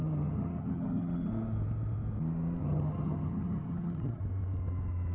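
Motorcycle engine accelerating, its pitch rising, then dropping at a gear change about one and a half seconds in. It holds a steady pitch before easing off near the end, over a steady low rumble.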